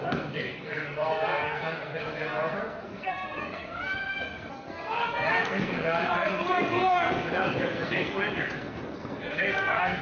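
People's voices talking and calling out with no clear words, loudest about seven seconds in, over polo ponies galloping on the arena dirt.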